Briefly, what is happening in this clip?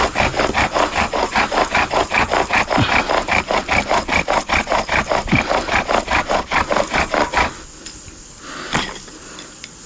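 Bow drill in use.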